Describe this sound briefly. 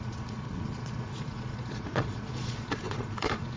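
Tabletop handling sounds: a few sharp clicks and knocks.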